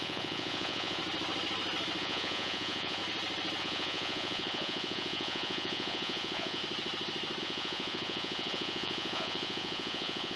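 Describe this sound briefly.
Large belt-driven band saw running steadily while its blade rips lengthwise through a big log, with a continuous machine drone and a high whine from the blade.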